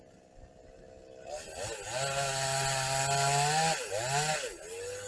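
Vintage Husqvarna two-stroke chainsaw idling, then opened up to full revs and cutting into wood for about two and a half seconds. It drops back, gives one short blip of the throttle and settles to idle near the end.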